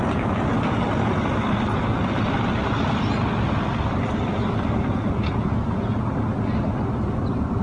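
Steady low rumble of distant engine noise, unchanging throughout.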